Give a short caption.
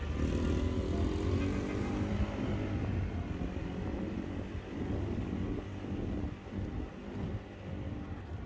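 Street traffic.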